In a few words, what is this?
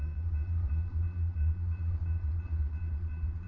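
locomotive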